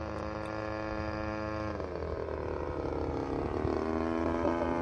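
DLE 35cc single-cylinder two-stroke petrol engine of a radio-controlled bush plane droning in flight overhead. The note holds steady, dips in pitch about two seconds in, then climbs back to a steady note about four seconds in.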